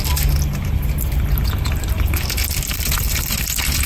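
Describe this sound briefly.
A call duck dabbling its bill in a paper cup of ice water and drinking, with small splashes, drips and scattered clicks, over a steady low hum.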